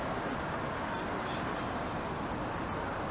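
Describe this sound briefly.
Steady city street traffic noise, with cars driving past close by.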